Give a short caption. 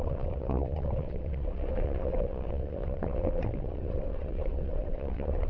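Wind buffeting an action camera's microphone at riding speed, over the steady rumble of mountain bike tyres on a dry dirt trail, with scattered short knocks and rattles from the bike.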